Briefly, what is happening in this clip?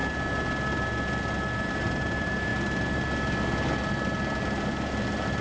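Helicopter engine and rotor running steadily, heard from inside the cabin.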